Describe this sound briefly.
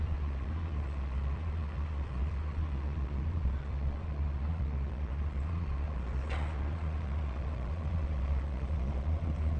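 Steady low rumble of outdoor harbour ambience.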